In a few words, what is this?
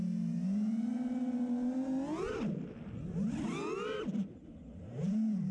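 drone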